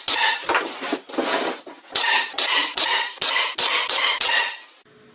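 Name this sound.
nail gun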